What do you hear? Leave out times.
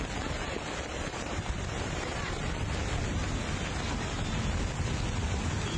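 Floodwater rushing down a street in a steady wash of noise, with wind buffeting the phone's microphone.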